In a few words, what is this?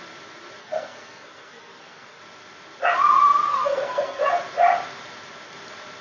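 dog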